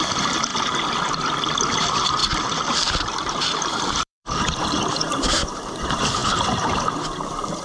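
Underwater noise around a working diver: a steady watery hiss that cuts out completely for a moment about four seconds in.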